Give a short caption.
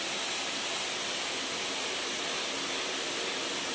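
High-pressure water jetter spraying through its lance nozzle into a steel channel drain: a loud, steady hiss of spray blasting grime off the metal.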